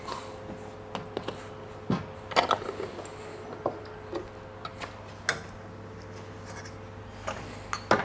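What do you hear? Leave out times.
Scattered metal clinks and knocks of espresso tools being handled: dosing cup, portafilter and tamper.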